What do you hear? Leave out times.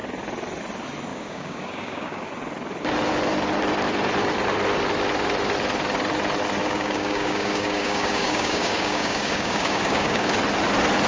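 AH-1Z Viper twin-engine attack helicopter in flight.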